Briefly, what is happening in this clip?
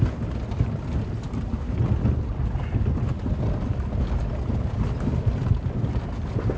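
Car cabin noise while driving over a rough dirt mountain track: a steady low rumble of engine, tyres and suspension heard from inside the vehicle.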